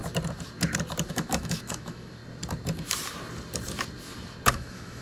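Keys being typed on a computer keyboard: a quick run of clicks for about two seconds, then a few slower keystrokes and one louder single click near the end.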